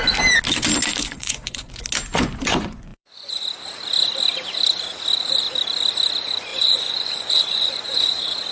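Metal chain clinking and rattling in a quick series of sharp clinks, cutting off abruptly about two and a half seconds in. Then a steady night-time cricket chorus, one high continuous trill.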